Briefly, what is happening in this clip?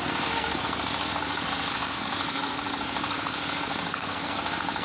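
Homemade engine-driven circular saw bench ripping medang timber into beams. The engine runs steadily throughout, and the blade's cutting noise in the wood comes in long passes.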